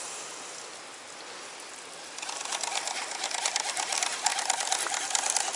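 Fishing reel cranked fast, a rapid whirring tick of the gears with a faint whine, starting about two seconds in.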